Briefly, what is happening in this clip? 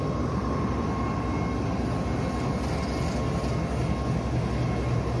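GEU-40 diesel-electric locomotive running under power as it departs and passes close by: a steady engine drone with a thin steady whine over it.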